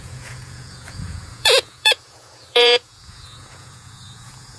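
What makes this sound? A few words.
metal detector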